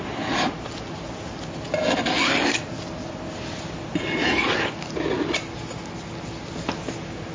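Kitchen knife scraping along the rim of a metal pastry ring, cutting away overhanging pie dough in about four rasping strokes.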